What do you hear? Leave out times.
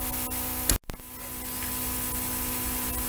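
Steady electrical hum and hiss of the recording's background between spoken lines.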